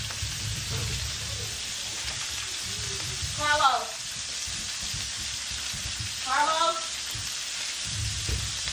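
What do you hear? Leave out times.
Lamb chops frying: a steady sizzling hiss.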